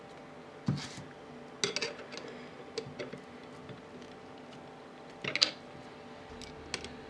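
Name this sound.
spanner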